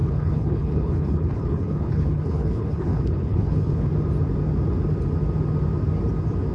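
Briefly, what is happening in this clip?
Steady cabin noise of an Airbus A220-300 on approach with flaps extended: airflow and its Pratt & Whitney PW1500G geared turbofan engines making a deep, even rumble, with a faint steady whine above it.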